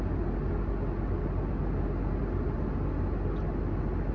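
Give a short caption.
Airliner cabin noise in flight.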